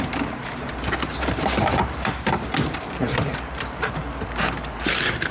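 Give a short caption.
Hyundai Getz plastic dashboard trim giving off a run of irregular sharp clicks and knocks as leftover clips are pulled from the radio opening and the centre fascia panel is pressed back into place.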